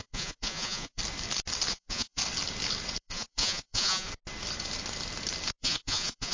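A trading card pack wrapper being torn open and crinkled by hand: a rustling hiss with sharper crackles, broken up by many brief dropouts in the audio.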